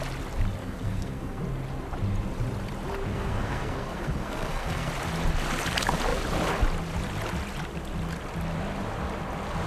Xiyu Township, Penghu County - next to Fishing port
at the beach, next to Fishing port
Zoom H6 +Rode NT4
22 October 2014, 13:52